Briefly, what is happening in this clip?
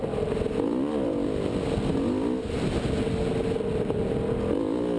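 Dirt bike engine heard close up from the bike as it rides a rough dirt trail, its pitch rising and falling again and again with the throttle.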